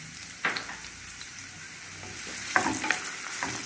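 Chopped onion sizzling in hot oil with cumin seeds in a nonstick frying pan, being sautéed until pinkish. There is a single knock about half a second in, then a wooden spatula scrapes and stirs the pan in repeated strokes from about three seconds in.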